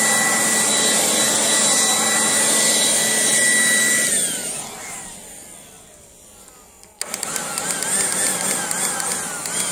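Cordless battery leaf blower running with a steady high whine. About four seconds in it is let off and spins down with a falling whine. About three seconds later it starts again, its pitch rising and falling as the trigger is worked.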